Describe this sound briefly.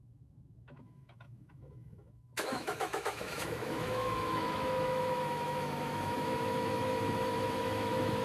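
A Jeep Renegade's engine is started.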